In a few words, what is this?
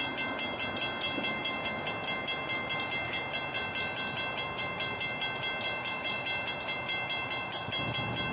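crossing bell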